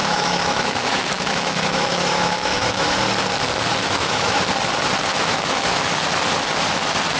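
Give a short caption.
Heavy monsoon rain pouring down onto rooftops and a flooded street: a loud, dense, steady hiss.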